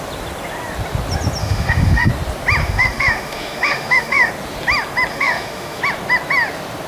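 Male California quail giving its three-note "chi-ca-go" contact call, repeated about once a second for several calls. A low rumble is loudest in the first half.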